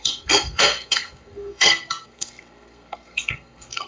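Metal spoons and forks clinking and scraping on dinner plates: a quick run of sharp clinks in the first two seconds, then a few fainter ones.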